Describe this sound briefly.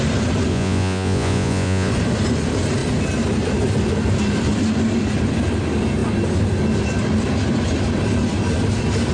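Loaded coal cars of a freight train rolling past close by: a steady rumble of steel wheels on rail, with scattered clicks over the rail joints and a faint high squeal now and then.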